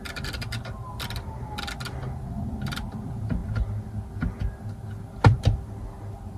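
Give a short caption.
A few sharp clicks over a low steady hum in a car's cabin.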